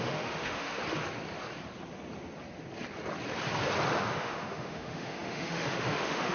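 Small sea waves washing against a concrete embankment wall, swelling and easing every few seconds, with wind buffeting the microphone.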